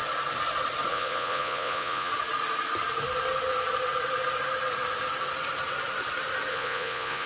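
Sound-equipped N-scale Fleischmann 150 X steam locomotive running with a train of coal hoppers: the steam sound from its decoder's small speaker, a steady hissing rush with a faint held tone, mixed with the whir of the model's wheels on the track.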